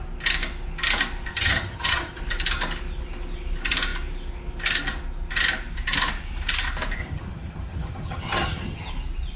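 Ratcheting brake caliper piston compressor tool clicking stroke by stroke, about two clicks a second, thinning out near the end. It is pushing the caliper pistons back to make room for new brake pads.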